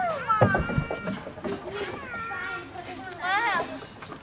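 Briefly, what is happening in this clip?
Children's voices calling and chattering in high, rising and falling tones.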